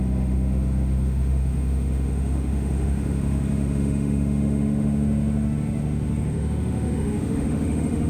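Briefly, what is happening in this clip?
Semi truck diesel engine pulling hard up through the gears, heard from inside the cab. A high whine climbs as the revs build and drops away at each upshift.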